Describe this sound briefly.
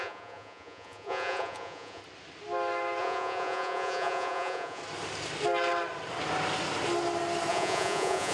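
Amtrak passenger train led by GE Genesis P42DC diesel locomotives, sounding its multi-tone air horn in a series of long and short blasts as it approaches.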